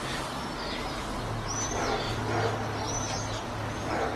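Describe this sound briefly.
Small birds chirping, with short high chirps repeating throughout over a faint steady hum.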